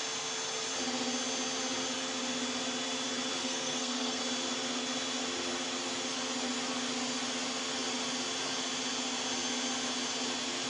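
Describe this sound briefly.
DeWalt 611 compact router spinning a single-flute 1/8" bit as the LowRider 2 CNC mills HDPE sheet: a steady, loud whine and rush from the router and cutter.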